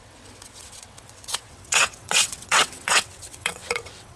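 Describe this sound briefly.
A knife scraping and shaving inside a wooden spoon's bowl in scattered short strokes.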